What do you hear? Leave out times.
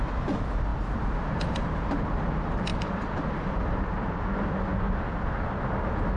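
Steady wind rush on the microphone and the hum of 5-inch fat bike tyres rolling on pavement as the bike speeds up.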